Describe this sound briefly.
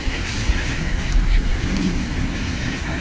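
Double-bladed kayak paddle stroking through choppy lake water, alternating sides, each stroke a short splash, with wind rumbling on the microphone.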